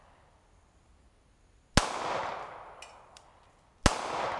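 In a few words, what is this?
pistol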